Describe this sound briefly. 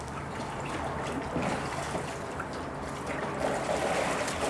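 Water splashing and sloshing in a plastic kiddie pool as a giant schnauzer moves, lies down and gets up in it.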